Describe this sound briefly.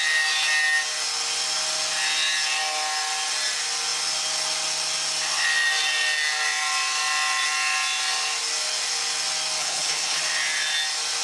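Porter Spindle Carver running with a steady whine.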